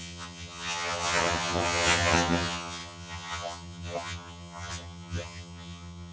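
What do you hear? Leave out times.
Dogs wading and splashing through shallow lake water.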